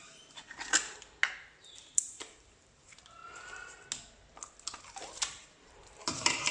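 Homemade glue-and-detergent slime being stretched and squeezed by hand, giving irregular sharp clicks and small squelching pops.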